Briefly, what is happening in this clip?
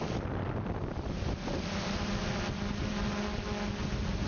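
Wind buffeting the microphone of the camera on a flying FPV drone, with the drone's motors and propellers humming underneath.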